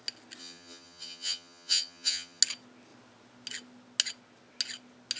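Hand file stroked across the steel tip of a lathe dead center in short, sharp strokes, about two to three a second with a brief pause midway. This is a file test of case hardening, with the file cutting the steel bright.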